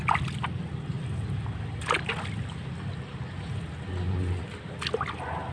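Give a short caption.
A low steady rumble.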